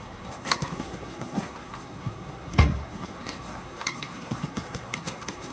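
Irregular light clicks and taps from a group of Chihuahuas walking about and eating from plastic food bowls, with one louder knock about two and a half seconds in.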